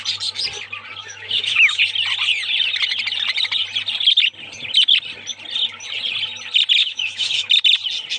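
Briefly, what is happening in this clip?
A flock of budgerigars chattering continuously, a dense, unbroken mix of rapid chirps, warbles and squawks.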